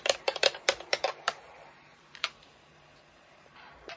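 A stirrer clinking against the inside of a glass jar of fizzy drink: about nine quick clinks in the first second and a half, then a single clink about a second later.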